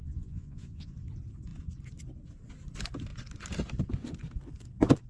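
Knocks and clatter of handling in a small outrigger fishing boat over a steady low rumble, busier in the second half, with one sharp thump about five seconds in.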